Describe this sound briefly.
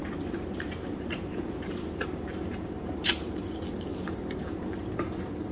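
A person chewing crunchy dried salted fish (tuyo) with rice, eaten by hand.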